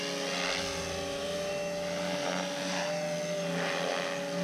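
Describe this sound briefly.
Flex Cap 232 RC aerobatic model plane flying, its motor and propeller giving a steady buzz whose pitch rises and falls with the throttle.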